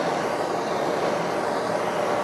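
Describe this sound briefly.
Handheld gas torch burning with a steady, unbroken rushing flame noise while it heats a steel drive pulley for a shrink fit.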